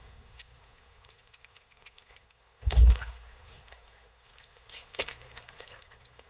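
Foil booster pack being handled and torn open: one short, loud rustle with a dull bump about three seconds in, then a few faint crinkles near the end.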